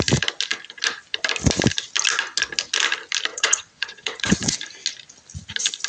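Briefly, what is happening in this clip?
A utensil stirring ice in a plastic container: rapid clicking and scraping against the container's walls, in runs broken by short pauses.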